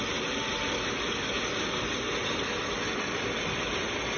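ROEST sample coffee roaster running mid-roast, its fan giving a steady hiss of moving air.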